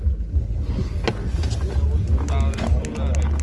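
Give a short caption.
People talking in the background, with scattered light clicks and knocks.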